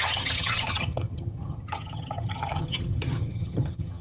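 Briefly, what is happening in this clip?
Wire balloon whisk stirring a milk, sugar, egg and starch custard mixture in a stainless steel pot.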